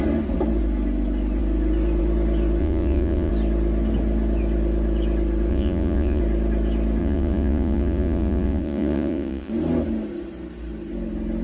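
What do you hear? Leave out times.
Toyota Camry TRD's 3.5-litre V6 with a resonator-deleted exhaust, heard at the tailpipes.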